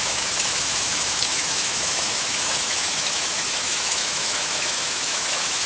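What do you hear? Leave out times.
Heavy rain pouring down in a steady, even downpour.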